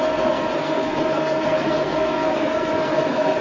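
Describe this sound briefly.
Epson XP-3200 inkjet printer running its initial ink charging.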